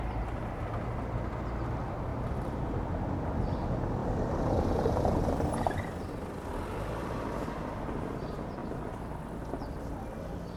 Berlin: Vermessungspunkt Friedel- / Pflügerstraße - Klangvermessung Kreuzkölln ::: 08.05.2012 ::: 16:09
Berlin, Germany, 8 May 2012